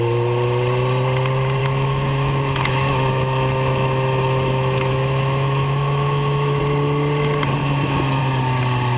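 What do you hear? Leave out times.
BMW K1300R inline-four engine heard from the rider's seat, revs climbing and falling as the bike rides through the bends.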